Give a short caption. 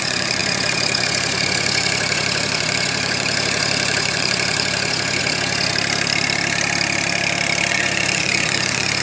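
Massey Ferguson 1035 tractor's three-cylinder diesel engine running steadily while it pulls a spring-tine seed drill through the soil.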